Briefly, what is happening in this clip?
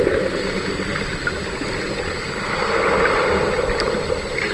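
Muffled, steady water noise picked up by a camera held underwater while snorkeling, with a few dull low thumps scattered through.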